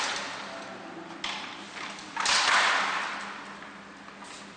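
Twin-cloth handloom being worked by hand: four wooden clattering knocks a second or two apart, each dying away, as the picking handle throws two shuttles at once between the three shuttle boxes and the sley beats up the weft.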